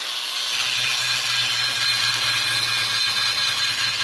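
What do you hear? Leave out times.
A Foredom flex-shaft rotary tool running a small sanding drum against a cast aluminum engine case: a steady high motor whine with a rasping grind.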